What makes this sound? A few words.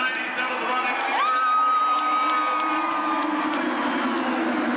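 race car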